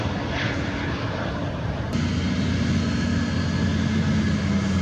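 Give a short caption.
Airliner jet engines in a run of cut-together clips.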